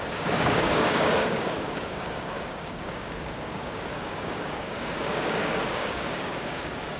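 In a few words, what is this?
sea waves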